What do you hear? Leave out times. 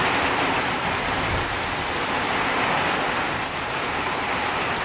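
Heavy rain pouring in a thunderstorm downpour, a dense steady hiss that swells and eases with gusts of wind.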